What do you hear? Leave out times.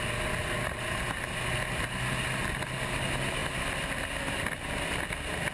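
Spec Racer Ford's engine at racing speed, heard onboard: the pitch climbs as it accelerates and drops at each gear change.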